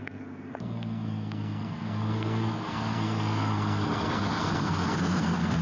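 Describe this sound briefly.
BMW E30 race car engine at full throttle, revving up through the gears with a drop in pitch at each upshift.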